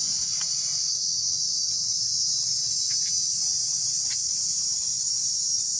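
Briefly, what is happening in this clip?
Steady high-pitched insect chorus that never lets up, over a faint low hum.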